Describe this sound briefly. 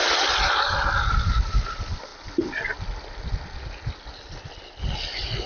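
Masala-coated small fish dropped into hot groundnut oil in an aluminium kadai.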